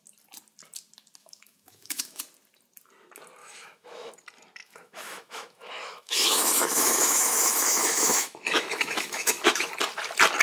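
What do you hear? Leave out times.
A person slurping and eating spicy instant ramen noodles.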